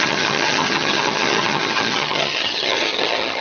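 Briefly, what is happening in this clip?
Powered drum drain snake running in a plugged kitchen sink drain line.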